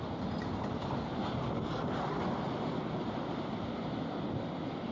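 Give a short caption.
ALCO diesel locomotive and its passenger coaches rolling slowly past at low speed, engine running, under a steady rush of wind and surf.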